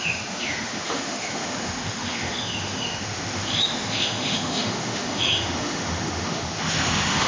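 Garden hose spraying water onto a car, a steady hiss that gets louder about two-thirds of the way in. Birds chirp in short, high calls over it during the first part.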